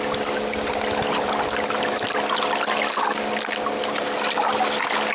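Small waves lapping and splashing against a kayak's plastic hull in irregular little slaps and trickles, over a faint steady hum.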